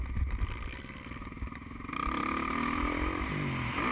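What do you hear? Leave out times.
MX1 motocross bike engine heard from onboard, revving hard through the gears in repeated rising sweeps of pitch that drop at each shift and climb again.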